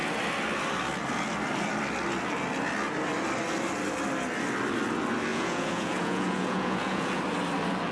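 Modified race cars running laps on a short oval track, their engines at racing speed making a steady, dense drone.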